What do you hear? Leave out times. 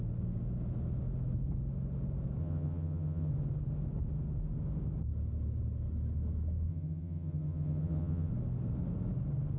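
Porsche 911 (993) air-cooled flat-six engine accelerating and changing gear as the car drives along a winding road, heard across several cut shots.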